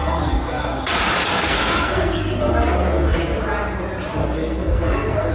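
A loaded barbell dropped onto the rubber gym floor about half a second in: one loud crash of bumper plates that rattles briefly as it settles, over background chatter.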